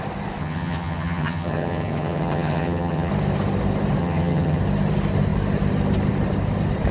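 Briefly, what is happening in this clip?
A small fishing boat's engine running steadily with a low hum while the boat moves through choppy water, with wind and water rushing past. A few brief knocks are heard over it.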